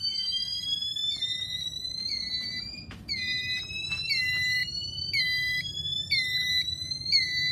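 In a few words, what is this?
fire alarm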